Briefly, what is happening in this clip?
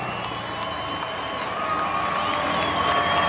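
Several speedway sidecar outfits' engines racing on a dirt oval, their pitch rising and falling repeatedly as they accelerate and back off.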